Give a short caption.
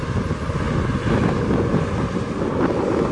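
Twin turboprop engines of an ATR 72-600 airliner (Pratt & Whitney PW127M) running as it moves along the runway, with wind on the microphone.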